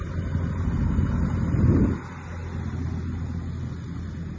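Bristell NG5 light aircraft's engine running, heard as a steady low rumble inside the cockpit. It swells to a louder peak just before two seconds in, then drops back.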